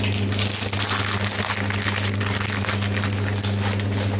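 Plastic packaging crinkling and rustling as a bagged suit is handled, over a steady low hum that is the loudest sound.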